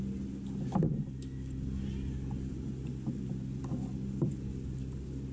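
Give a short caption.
Steady low motor hum, with a few light clicks of tableware.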